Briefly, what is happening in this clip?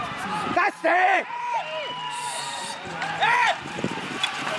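Short shouted voice calls, rising and falling in pitch, from a carriage driver and groom steering a pony pair through a driving obstacle.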